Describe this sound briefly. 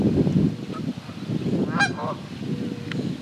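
Canada geese honking.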